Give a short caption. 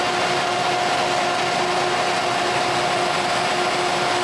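Steady hum of industrial machinery on a machine shop floor, with a constant mid-pitched whine over an even noise.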